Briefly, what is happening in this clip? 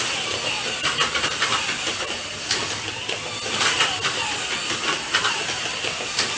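Two Scalextric Micro 1:64 slot cars running laps of a plastic track: their small electric motors give a steady high whine, with frequent clicks and rattles, and the sound swells and fades as the cars pass.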